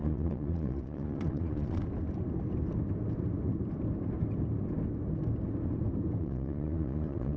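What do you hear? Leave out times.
A car driving steadily along a country road: a steady low engine hum and tyre and road noise.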